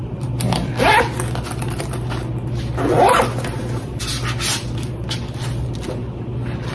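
Zippers on a fabric tactical belt bag being pulled open while its pockets and holster compartment are handled. Two longer zips about one second and three seconds in, then lighter fabric rustles and small clicks, over a steady low hum.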